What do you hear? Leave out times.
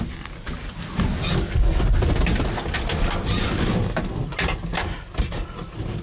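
Handling noise while someone moves about in an old pickup's cab: irregular rustling with a low rumble and many small clicks and knocks.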